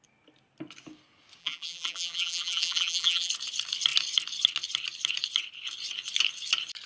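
Steel spoon stirring a thick maida flour and water paste in a stainless steel bowl: a knock about half a second in, then a long run of rapid clinking and scraping strokes against the bowl that stops shortly before the end.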